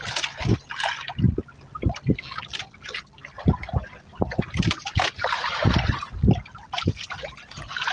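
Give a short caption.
Sea water sloshing and splashing against the hull of a small boat, with irregular low thumps.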